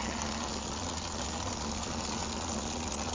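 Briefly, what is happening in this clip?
Built big-block Chevy V8 with a wild cam idling steadily through open side-exit exhaust, without revving.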